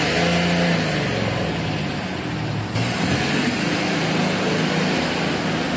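Road vehicle engine running with traffic and road noise, its pitch shifting slightly. The sound changes abruptly about two and a half seconds in.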